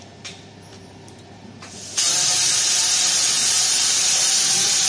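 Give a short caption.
CNC plasma cutting torch firing its arc on a metal pipe: a few light clicks.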